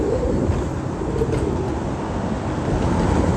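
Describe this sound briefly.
Wheelchair rolling along a concrete sidewalk: a steady rumble of wheels and motion noise picked up by a phone mounted on the chair.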